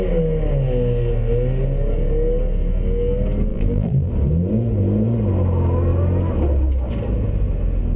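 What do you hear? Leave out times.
Rally car engine heard from inside the cabin.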